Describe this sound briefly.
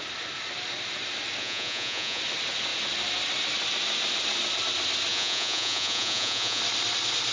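2x72 belt grinder with an abrasive belt, driven by a 2 HP motor on a variable-frequency drive, running with no load.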